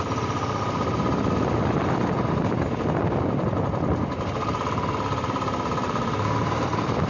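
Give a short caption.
Royal Enfield motorcycle engine running as the bike is ridden slowly, heard from on the bike; the engine noise grows louder and eases off a couple of times as the throttle is worked.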